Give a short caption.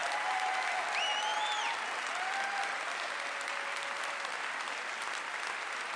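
A large theatre audience applauding steadily, an ovation.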